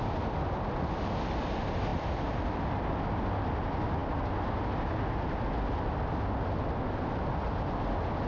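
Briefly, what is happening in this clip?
Steady road noise of a car driving through a road tunnel: tyres on the road and the engine making a continuous low rumble.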